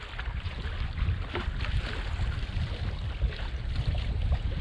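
Water rushing and splashing along the hull of a wooden sailing kayak under sail in a breeze, with a few sharper splashes. Wind buffets the microphone with a low rumble.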